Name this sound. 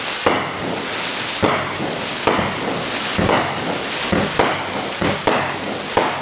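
fireworks cake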